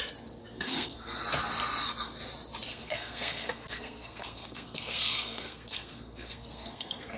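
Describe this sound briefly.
A person eating noodles: faint slurping and chewing mouth sounds, with many small clicks.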